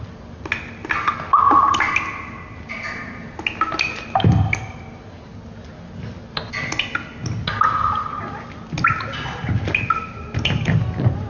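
Sparse water-drop plinks and sharp clicks of an experimental dance score, each note ringing briefly, in irregular clusters with a quiet gap midway. A few soft low thuds fall between them.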